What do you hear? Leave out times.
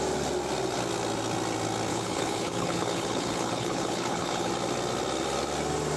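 Preet 6049 60 HP tractor's diesel engine running steadily under load as it hauls a loaded trolley through soft ground. Its pitch shifts slightly a few times.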